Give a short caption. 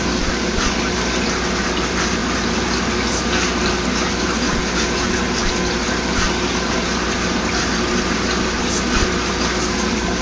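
Saltwater aquarium's water circulation: a steady, loud rush of moving water with a low pump hum underneath, unchanging throughout.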